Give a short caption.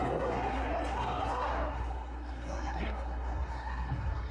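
Volleyball rally in a gym: a ball striking hands and the hardwood floor, with players' and spectators' shouts echoing around the hall.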